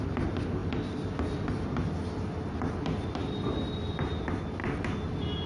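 Chalk tapping on a chalkboard while words are written: an irregular run of sharp clicks, two or three a second, over a low steady hum.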